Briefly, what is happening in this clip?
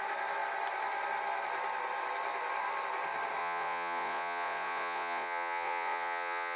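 Sieg SX2P mini mill running steadily with a centre drill in the chuck, centre drilling a main bearing hole in the engine soleplate, a constant motor and spindle whine.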